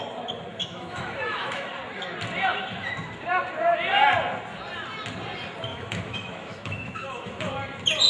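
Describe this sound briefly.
A basketball being dribbled and bouncing on a hardwood gym floor during play.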